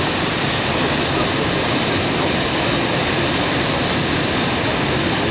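Steady rushing outdoor background noise at an even level, with no distinct events.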